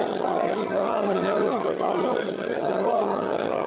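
Chatter of several people talking, the voices of spectators in the stands around the microphone.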